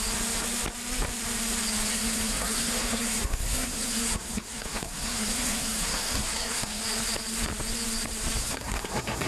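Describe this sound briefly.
Electric motors and propellers of an F550 hexacopter drone, heard from its onboard camera, whining steadily at one pitch.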